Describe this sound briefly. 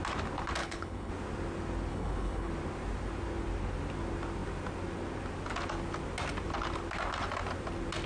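Typing on a computer keyboard: short runs of keystrokes separated by pauses.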